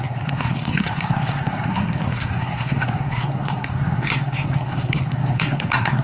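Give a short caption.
Scattered sharp clicks and knocks of a small plastic bicycle wheel and its rubber tyre being handled and pried off the rim, over a steady low hum.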